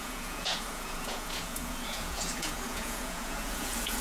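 Two sharp clicks about two seconds apart, with a few fainter ticks, as the lid of a G3Ferrari Delizia electric pizza oven is handled and lifted to check the pizza baking on its stone. A faint steady low hum runs underneath.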